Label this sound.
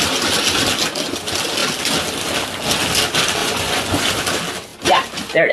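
rustling bag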